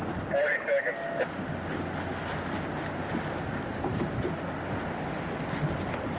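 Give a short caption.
Wind buffeting the microphone over the steady rush of an E scow sailing.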